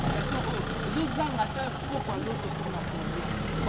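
A motor vehicle's engine idling steadily under people talking.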